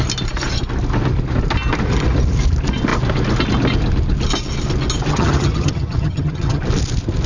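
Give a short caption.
A large saucepan of rice at the boil on a gas hob.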